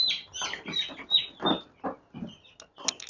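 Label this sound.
chick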